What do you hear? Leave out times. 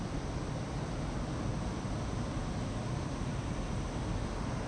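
PKP EP07 electric locomotive standing at the platform with its cooling blowers running: a loud, steady rushing hum that does not change.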